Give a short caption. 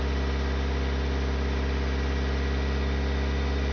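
BMW E90 3 Series engine running steadily at a constant speed, with a faint, thin, steady whine above the engine note.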